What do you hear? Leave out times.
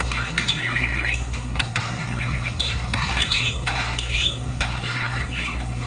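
Budgerigars singing: a busy, continuous run of warbling chatter and chirps, with a low steady hum underneath.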